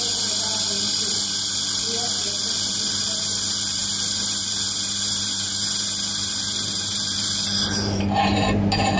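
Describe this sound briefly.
A 2000 W handheld laser welder running a seam weld on steel plate.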